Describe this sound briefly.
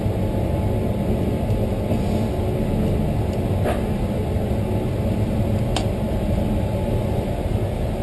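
Steady low ventilation hum, with a handful of faint, sharp clicks scattered through it as cartridges are fed into a revolver's swung-out cylinder.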